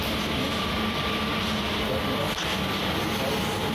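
Steady low hum of machinery in a factory hall, with a faint thin whine coming in about a second in and a single short click about two and a half seconds in.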